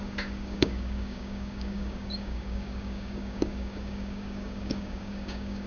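A few faint, sharp clicks, four in about six seconds, of a tri-wing precision screwdriver's metal tip working the small screws on the steel back plate of an iPhone 7 display assembly, over a steady low hum.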